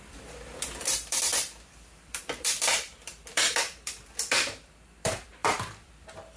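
Plastic clicks, snaps and knocks from an HP 8100 inkjet printer's housing being handled and pried apart, coming irregularly in quick clusters. Just before the end a cordless drill-driver starts to whir.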